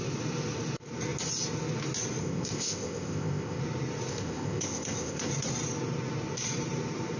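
Wire spider strainer clinking and scraping against a metal wok as duck bones are scooped out of boiling water: about ten short, sharp clinks at irregular intervals over a steady hiss.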